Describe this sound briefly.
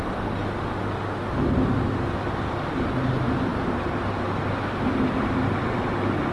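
An engine running steadily.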